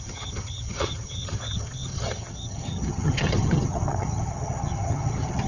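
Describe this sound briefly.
Low rumble of wind and handling noise.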